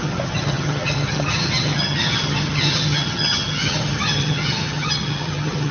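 A run of faint, short, high-pitched animal calls in quick succession, starting about a second in and stopping a little after five seconds, over a low steady hum.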